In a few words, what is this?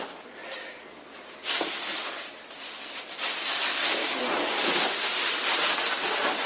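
plastic bag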